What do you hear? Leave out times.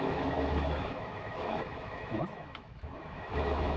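Vertical milling machine's end mill cutting hex flats on a round part, sped up.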